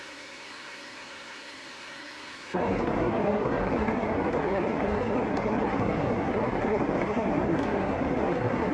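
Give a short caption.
Steady rushing background noise with no clear pitch.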